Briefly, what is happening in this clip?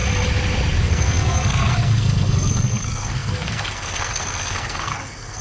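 Male American alligator bellowing.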